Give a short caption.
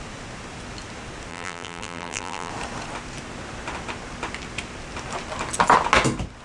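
Light clicks and taps as a capuchin monkey handles and gnaws a small Hot Wheels toy car.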